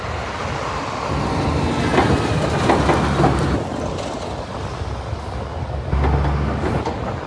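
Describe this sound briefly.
City street traffic.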